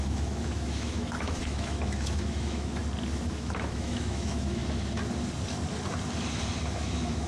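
Royal commercial upright vacuum cleaner running steadily on carpet, a constant motor hum with scattered short clicks, as it pre-vacuums dry soil out of the carpet before cleaning.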